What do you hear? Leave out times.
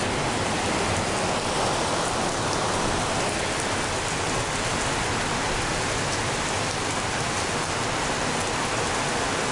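Heavy rain falling in a steady hiss.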